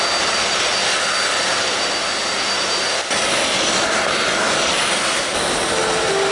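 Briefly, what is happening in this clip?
Stick vacuum cleaner running over a wooden floor.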